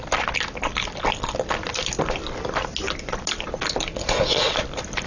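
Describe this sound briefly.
Close-miked chewing of a mouthful of rice mixed with spicy marinated cockles: irregular wet mouth clicks and smacks.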